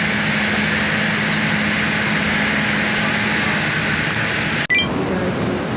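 Airliner cabin noise: a steady, even hiss of air and engines with a faint low hum. Near the end it breaks off with a click into a different, duller room ambience.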